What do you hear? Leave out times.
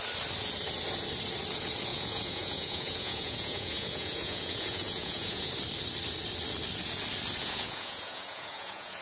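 Whole-kernel corn pouring steadily from a vending machine's chute into a plastic barrel, a continuous rush of kernels falling onto the pile.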